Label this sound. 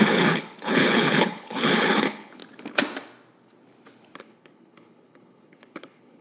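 food processor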